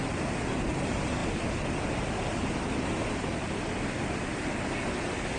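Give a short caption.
A mountain waterfall rushing.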